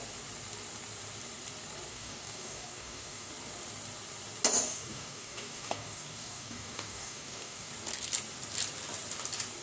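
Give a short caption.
Chow mein noodles sizzling faintly in a frying pan, with scattered clinks and taps of bottles and utensils as sauce and spices are added over the pan.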